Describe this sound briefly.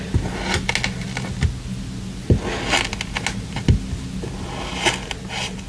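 Kitchen knife slicing through kinetic sand.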